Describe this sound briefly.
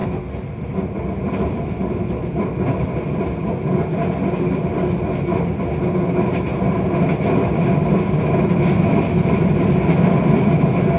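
Keio 5000-series electric train running at speed, heard from inside the passenger car.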